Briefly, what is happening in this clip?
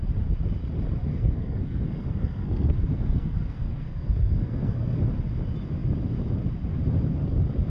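Wind buffeting the microphone: a low, gusting rumble with no clear engine rhythm.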